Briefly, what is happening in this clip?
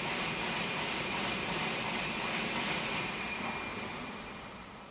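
N700-series Tokaido Shinkansen train passing at speed: a loud rush of wheels on rail and air with a faint high whine.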